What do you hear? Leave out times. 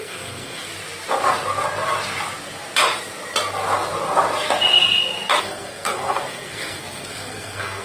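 Slotted metal spatula stirring and scraping paneer masala as it fries in a metal kadai.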